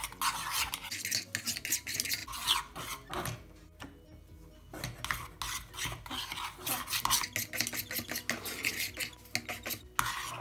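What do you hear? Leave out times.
Metal spoon stirring and scraping a thick homemade glue paste around an enamelled saucepan, in quick repeated strokes with a few brief pauses.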